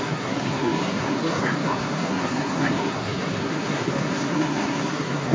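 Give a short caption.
Interior of a Class 323 electric multiple unit running at speed.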